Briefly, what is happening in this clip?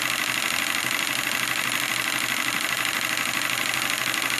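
Stuart 10H single-cylinder horizontal model steam engine running steadily under boiler steam, with a rapid, even beat over a steady hiss.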